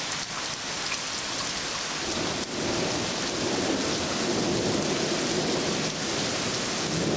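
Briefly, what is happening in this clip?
Heavy summer rain pouring steadily onto lawns and pavement.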